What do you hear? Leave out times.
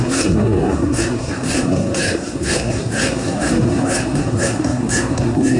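Large tailor's shears snipping through folded dress fabric.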